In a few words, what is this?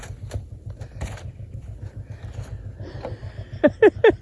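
laughter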